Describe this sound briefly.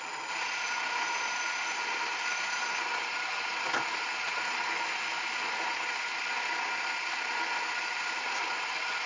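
Myford lathe running steadily with a light rubbing hiss from an abrasive pad held against the spinning piston, deburring the edges of newly cut ring grooves.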